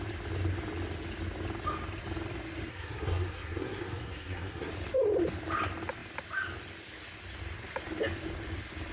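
A kitten gives one short mew about five seconds in, a few faint small squeaks and clicks following. Underneath runs a faint steady low hum and a thin high whine.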